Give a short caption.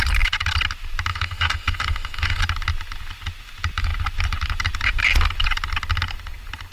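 Mountain bike riding fast down a dirt and gravel singletrack, with wind rumbling on the microphone and the tyres and bike rattling and clattering over the ground.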